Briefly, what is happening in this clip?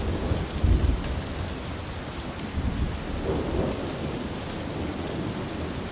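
Heavy rain falling in a steady hiss, with thunder.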